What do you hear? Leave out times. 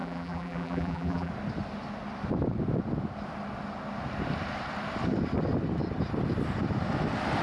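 Diesel semi-truck engine running under load as it tows a house on a low trailer, its steady drone growing as it nears and passes, with tyre and road noise.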